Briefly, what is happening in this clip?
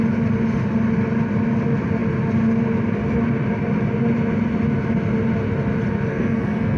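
Self-propelled forage harvester chopping standing maize: a steady drone of its engine and chopper, with the tractor pulling the trailer alongside.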